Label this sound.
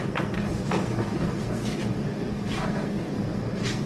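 paper handling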